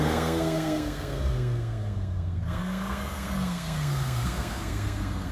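A car engine revved twice: the note climbs quickly and falls away over about two seconds, then swells and drops back again, lower, a second later.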